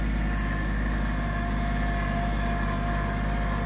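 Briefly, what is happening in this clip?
Compact tractor engine running steadily, heard from the operator's seat.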